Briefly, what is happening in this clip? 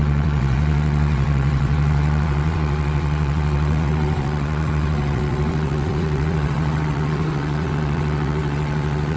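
Heavy diesel engine of earthmoving machinery running steadily under load.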